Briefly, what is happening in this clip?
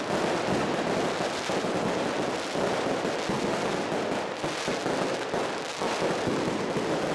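Fireworks going off without a break: aerial shells bursting overhead amid a dense, continuous crackle of bangs and pops.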